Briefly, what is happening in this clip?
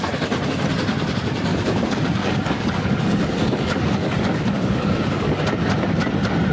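LNER A4 Pacific steam locomotive's chime whistle.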